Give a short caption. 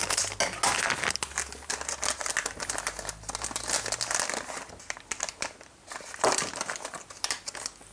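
Plastic blind-bag packet crinkling and tearing as it is opened by hand, with a run of irregular rustles and crackles. There is one sharp, louder crackle late on.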